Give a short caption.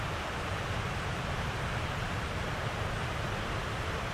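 Steady roar of falling water, a dense even hiss over a deep low rumble, with no breaks or changes.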